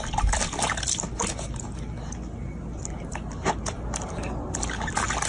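Corgi puppy pawing and splashing in a small plastic tub of water: irregular splashes and drips over a steady low background rumble.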